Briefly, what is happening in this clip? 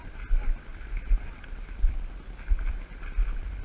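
Wind buffeting the camera microphone: a low rumble that rises and falls in uneven gusts, over a faint, steady higher background murmur.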